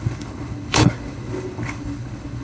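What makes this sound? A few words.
slime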